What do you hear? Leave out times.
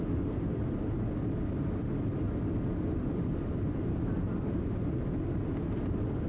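Steady low cabin noise of a Boeing 787 Dreamliner in flight: airflow and engine noise heard from inside the cabin, even and unchanging throughout.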